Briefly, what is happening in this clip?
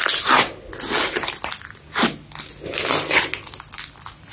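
Thick slime mixed with small foam beads being squeezed and kneaded by hand.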